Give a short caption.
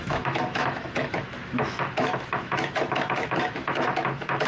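A knife chopping small red Hawaiian chili peppers on a cutting board.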